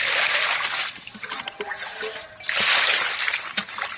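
Water gushing and splashing into a stainless steel bowl in two spells, about a second each, with light knocks and sloshing in between as a hand swishes the prawns around to wash them.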